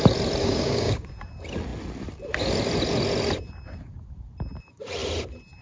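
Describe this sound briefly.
RC scale crawler (a TRX4-style Land Rover Defender 110) driving through deep snow: its electric motor and gears whine, the pitch rising and falling with the throttle, over the crunch of the tyres in snow.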